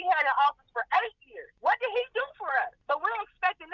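Speech only: a person talking continuously, sounding thin as over a telephone line.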